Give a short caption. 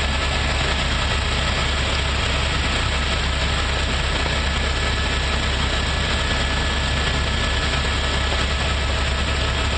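Helicopter cabin noise in flight: the engine and rotors make a loud, steady drone that is heaviest at the low end, with faint steady whining tones above it.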